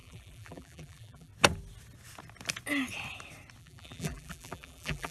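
Scattered knocks and clicks of a clutch master cylinder being handled and pushed into place against the pedal bracket under the dashboard, the sharpest knock about a second in and a quick cluster near the end.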